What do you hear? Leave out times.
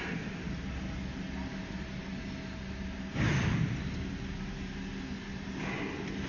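Steady hum of a running electric machine motor.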